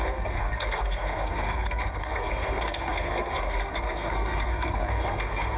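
Class 3 off-road race truck driving on a dirt course: steady engine and running noise with scattered sharp clicks and rattles.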